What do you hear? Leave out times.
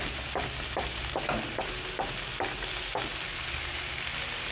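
Chef's knife chopping cooked bacon on a plastic cutting board.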